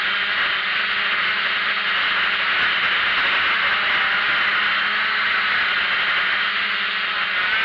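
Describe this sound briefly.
Small quadcopter drone's motors and propellers running steadily, loud as heard from its own onboard camera.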